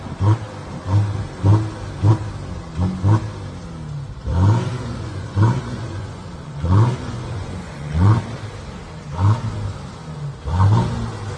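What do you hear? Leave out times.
VW Amarok's 3.0-litre V6 TDI diesel.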